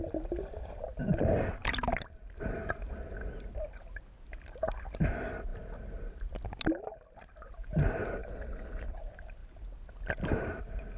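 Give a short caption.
Underwater water noise: gurgling and bubbling water rushing past the microphone, with irregular sharp knocks and splashes now and then.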